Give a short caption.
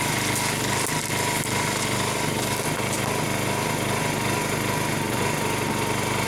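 Ryobi inverter generator running steadily at an even pitch, with a few light clicks from the power cord and plug being handled.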